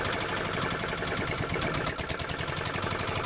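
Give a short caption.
Outrigger boat's engine running steadily under way, with rapid, even exhaust beats.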